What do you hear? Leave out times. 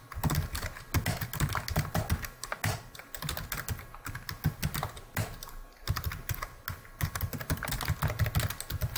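Typing on a computer keyboard.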